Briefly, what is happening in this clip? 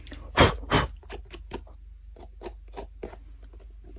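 Disposable lighter being flicked and a leather boot turned over in the hands while frayed stitching threads are singed.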